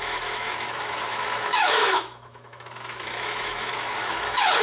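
Homemade Van de Graaff generator running with a steady hum, twice broken by a horrible screech that falls in pitch, about three seconds apart. It is the top roller catching on its shaft.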